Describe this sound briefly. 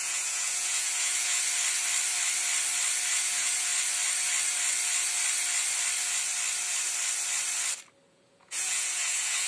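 LEGO EV3 motor driving a two-stage Lego Technic gear train of 8-tooth and 40-tooth gears (25:1 reduction), running with a steady high whir and gear chatter.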